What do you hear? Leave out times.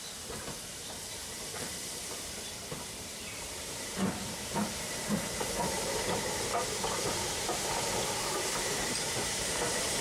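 BR Standard Class 4MT 2-6-4 tank locomotive No.80078 getting under way.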